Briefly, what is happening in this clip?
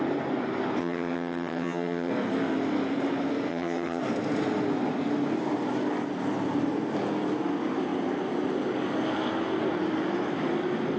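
Several race-truck engines running at racing speed, their pitch wavering up and down as the trucks circle the short oval.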